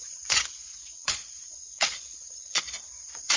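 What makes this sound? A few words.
hoe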